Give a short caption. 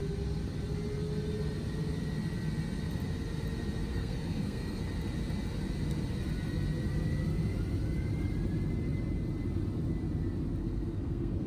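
Airbus A321 jet engines heard from inside the passenger cabin during taxi: a steady, loud rumble.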